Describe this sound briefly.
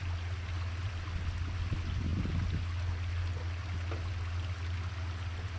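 Toyota Land Cruiser engine idling with a steady low hum.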